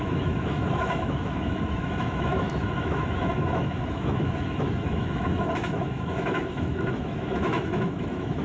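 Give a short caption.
Keio 5000 series electric train running at speed, heard from inside the passenger car: a steady rolling rumble of wheels on rail with a steady whine and a few scattered rail clicks.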